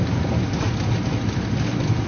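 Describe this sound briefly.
Boston MBTA Red Line subway train pulling out of a station, heard from inside the car: a steady low rumble of motors and wheels on the rails, with occasional clicks and knocks.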